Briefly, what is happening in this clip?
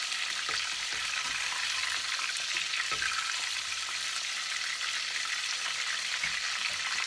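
Battered salt cod (baccalà) deep-frying in a steel pot of hot oil: a steady, dense sizzle and crackle throughout, with a few soft thumps.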